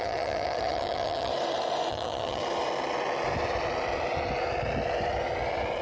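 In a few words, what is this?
RC truck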